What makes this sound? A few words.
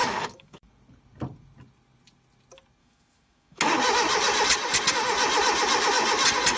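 car engine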